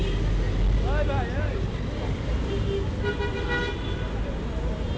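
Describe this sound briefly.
Road traffic: a steady low engine rumble.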